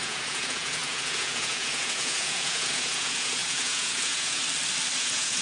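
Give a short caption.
Popondetta N-gauge model of a Tobu 500 series Revaty train running on model track.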